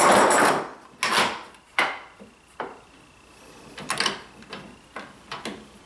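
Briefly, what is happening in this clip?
Hands working metal clamps against a wooden board on a workbench: clatter, clicks and scraping of clamp parts and wood against the aluminium rail, in bursts with short quieter pauses, while a spliced board is clamped up.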